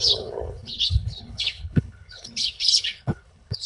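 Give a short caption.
Birds chirping: a dense run of quick, high chirps from small birds.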